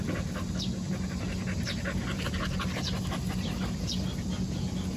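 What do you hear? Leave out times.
Jindo dogs panting quickly and steadily, open-mouthed with tongues out.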